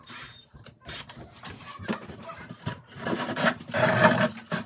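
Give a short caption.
Scrap-wood beam compass swung on its pivot screw.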